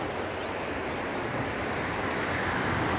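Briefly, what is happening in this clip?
Steady rush of river water flowing over a shallow stony bed.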